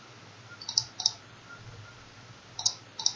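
Computer mouse button clicks: four short, sharp clicks in two pairs, about half a second in and again about two and a half seconds in, as keys are selected one by one in the keyboard's lighting software.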